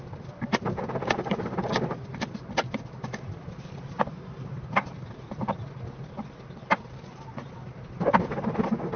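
Kitchen knife on a wooden chopping board, crushing garlic cloves and cutting shallots: scattered sharp knocks on the board, with busier crunching and rustling about a half to one and a half seconds in and again near the end.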